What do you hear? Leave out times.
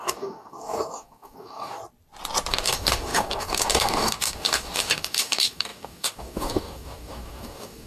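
A cardboard toy box being opened and unpacked by gloved hands: card flaps scraping, tearing and rustling, and parts sliding out of the cardboard insert, with scattered clicks.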